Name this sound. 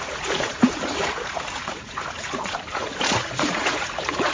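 splashing water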